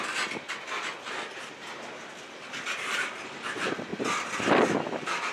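Freight train boxcars rolling past, steel wheels clacking over rail joints over a steady rolling noise. The clatter is loudest just after the start and again about four and a half seconds in.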